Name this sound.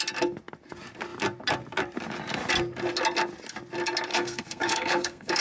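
ratchet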